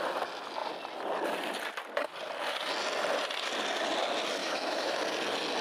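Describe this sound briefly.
Skateboard wheels rolling over rough asphalt, a steady grinding rumble.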